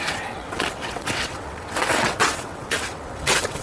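Footsteps crunching on snowy ground, a series of uneven steps, the loudest a little past the middle.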